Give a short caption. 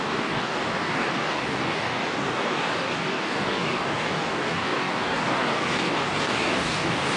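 Steady, even rushing noise outdoors, with no voices.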